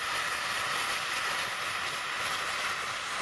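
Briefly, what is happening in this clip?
Volcanic fumarole venting steam.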